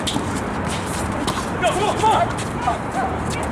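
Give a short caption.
Basketball knocks and footfalls on an outdoor court during a drive to the hoop, a rapid run of sharp thuds.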